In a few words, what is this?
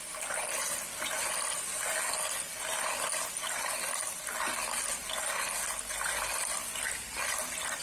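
draining water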